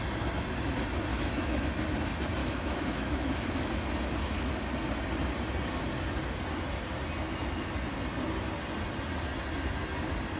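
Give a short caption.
Freight train of boxcars, tank cars and covered hoppers rolling past: a steady low rumble with wheels clicking over the rails.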